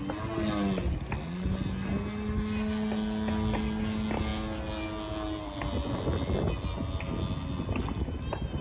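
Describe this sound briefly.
Engine and propeller of a radio-controlled aerobatic model airplane in flight.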